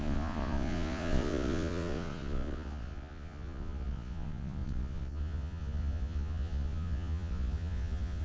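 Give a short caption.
City street traffic: a steady low rumble of vehicle engines.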